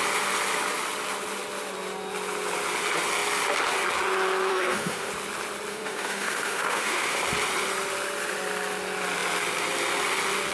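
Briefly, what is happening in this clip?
Bissell compact upright vacuum running, its motor whine wavering slightly as it is pushed over carpet, with repeated bursts of crackling and rattling as it sucks up a pile of dry, crunchy debris.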